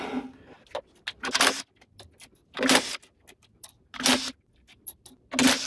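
Cordless power driver with a socket spinning the nuts off a bolted steel press jig in several short bursts about a second apart, with small metal clinks between.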